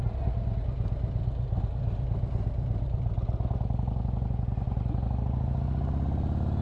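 Harley-Davidson Street Glide's V-twin engine heard close up, rolling at low revs through a stop, then rising in pitch as it pulls away about halfway through.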